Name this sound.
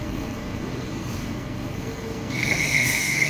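pressure washer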